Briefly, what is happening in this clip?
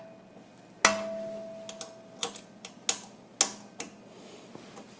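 Metal hardware on a quilting-frame carriage being handled.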